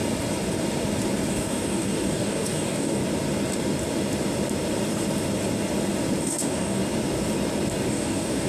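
Steady cabin rumble of a Boeing 737-900ER with CFM56-7B engines, heard from inside the cabin as it rolls along the runway after landing. A light click comes about two-thirds of the way in.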